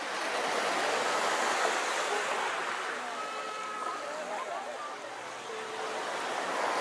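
Waterside ambience: a steady rushing hiss of wind and water that swells and eases twice, with faint distant voices.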